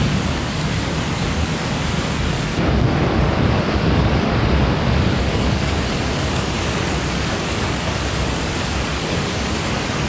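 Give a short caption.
Steady rushing of a jungle river flowing nearby.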